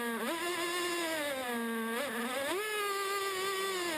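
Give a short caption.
Traxxas T-Maxx RC truck's small nitro (glow-fuel two-stroke) engine screaming at high revs as the truck is driven over rough grass.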